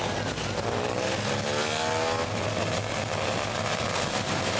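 Classic cars cruising slowly past with engines rumbling. One engine revs up and back down briefly, about one and a half seconds in.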